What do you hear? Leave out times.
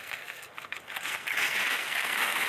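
Dry leaves and undergrowth rustling and crunching in two long stretches, as plants are handled and trodden on, with a few sharp crackles of twigs.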